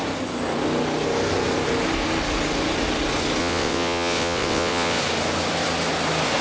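1984 Mack Superliner pulling truck's four-turbocharged 998-cubic-inch V8 diesel running flat out under load as it drags the pulling sled: a loud, steady engine noise with a thin high whine over it.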